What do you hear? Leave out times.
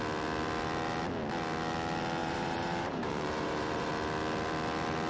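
Ducati sportbike engine under hard acceleration, its pitch climbing steadily.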